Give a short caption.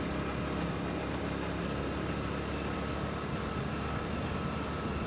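Steady road and engine noise of a vehicle driving at speed on a motorway, heard from inside the moving vehicle, with a faint steady whine.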